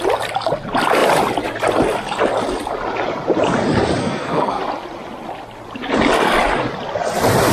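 Small waves sloshing and breaking in the shallows at the shoreline, in irregular surges; a larger wash comes in near the end.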